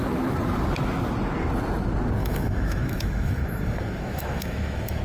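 Road traffic: a steady rumble of passing cars, with a few light clicks.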